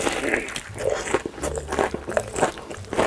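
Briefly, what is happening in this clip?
Close-miked eating sounds: crunching bites of fried cheese sticks and chewing.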